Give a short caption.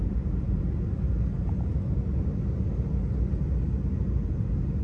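Steady low rumble of an airliner in flight, heard from inside the passenger cabin.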